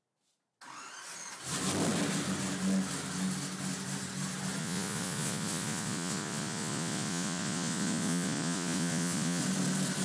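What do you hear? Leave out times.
Miller racing engine starting.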